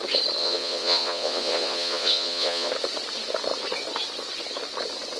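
Water boiling in a pot: quiet, irregular bubbling made of many small pops and crackles.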